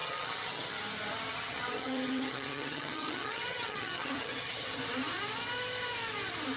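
Mr Beam laser cutter's stepper motors whining as the head moves along curved cuts in paper. The pitch rises and falls in repeated arcs as the head speeds up and slows around each curve, over a steady faint hum.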